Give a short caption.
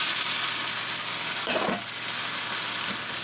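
Pork and onions sizzling in sauce in a frying pan while a plastic spatula stirs them, with scattered clicks and scrapes of the spatula against the pan.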